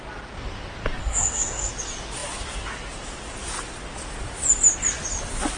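A small songbird singing faintly: a short phrase of about four high chirps stepping down in pitch, heard twice, a few seconds apart.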